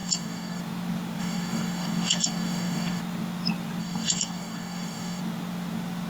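Computer mouse clicking three times, each click a quick pair of sharp ticks, about two seconds apart, over a faint steady low hum.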